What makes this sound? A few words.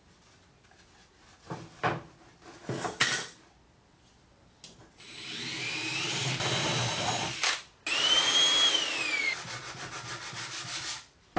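cordless drill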